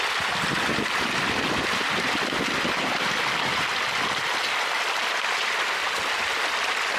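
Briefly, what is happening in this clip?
Steady churning and splashing of water from a dense mass of catfish thrashing at the pond surface as they feed, with irregular low rumbles underneath.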